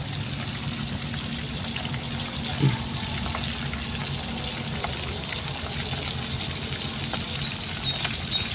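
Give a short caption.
Whole fish frying in oil in a wok, with a steady sizzle.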